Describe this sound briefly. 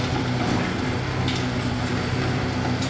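Hitachi 670 LCH excavator's diesel engine running steadily under load, with several bursts of crunching and scraping noise from the demolition work.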